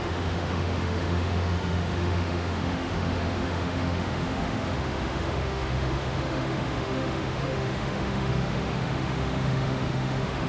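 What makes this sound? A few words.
rushing water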